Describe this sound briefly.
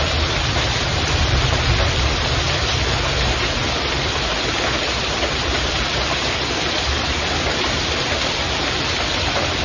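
Heavy rain falling steadily on a porch roof, an even hiss of drops.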